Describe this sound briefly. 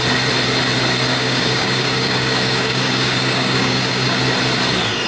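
Electric mini food chopper running steadily at full speed as it purées a mixture.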